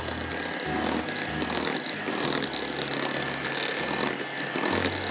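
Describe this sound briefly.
Electric hand mixer beating a cream mixture in a glass bowl: a steady motor whir with the beaters rattling.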